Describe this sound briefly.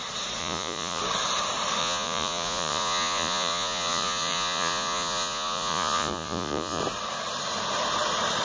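Helicopter running on the ground, its engine and rotor making a steady noise.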